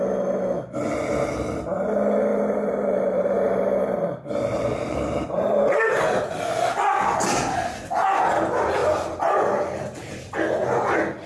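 Pit bull growling low and steady. About five and a half seconds in it breaks into a string of loud barks, roughly one a second.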